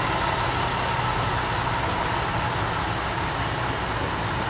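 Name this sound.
diesel railcar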